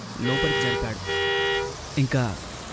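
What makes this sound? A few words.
vehicle horn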